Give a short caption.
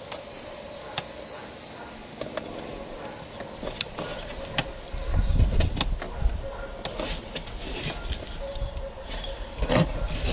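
Scattered light clicks and knocks of hands fitting parts inside an RC boat's hull.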